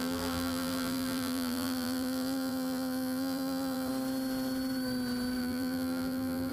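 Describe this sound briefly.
TBS Discovery quadcopter's brushless motors and propellers whining in flight, heard through the onboard camera, the pitch wandering with throttle.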